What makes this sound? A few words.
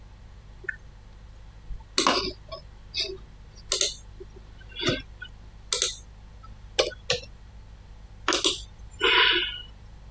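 mouse click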